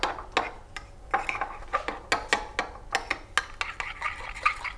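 A metal spoon stirring a wet lemon, mustard and spice marinade in a small ceramic bowl: rapid, irregular clinks of the spoon against the bowl, with scraping between them.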